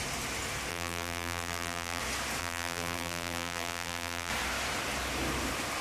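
Heavy rain pouring down onto a street and rooftops, a steady dense hiss.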